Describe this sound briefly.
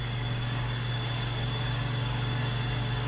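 Genmitsu PROVerXL 4030 V2 CNC router standing idle after a carve: a steady high whine over a low hum.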